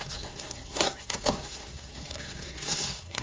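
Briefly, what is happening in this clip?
Clear plastic bag crinkling and rustling as a hand rummages through loose jewelry, with small sharp clicks of glass beads.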